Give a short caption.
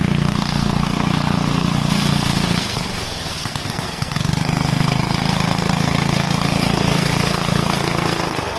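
Go-kart's small engine with a new header and muffler running at high revs as the kart is ridden. The throttle eases off several times and comes back on.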